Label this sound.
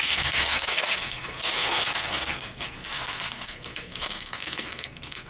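plastic bag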